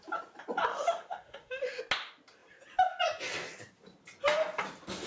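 Young men coughing, gasping and laughing in bursts as the Reaper chili sauce burns, with a sharp hand clap about one and a half seconds in.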